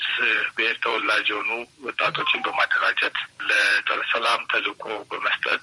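Only speech: a voice talking without pause.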